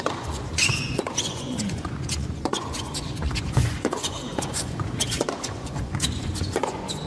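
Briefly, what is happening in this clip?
Tennis rally on an indoor hard court.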